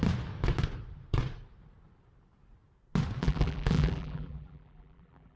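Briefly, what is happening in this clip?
Aerial firework shells bursting in quick volleys of sharp bangs with rumbling tails.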